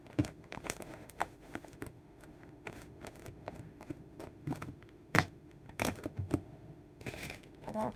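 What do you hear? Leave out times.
Sticky slime being kneaded and stretched by hand, giving irregular sharp clicks, pops and crackles.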